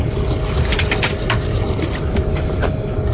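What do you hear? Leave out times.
Steady hum of a small motor on a fishing boat.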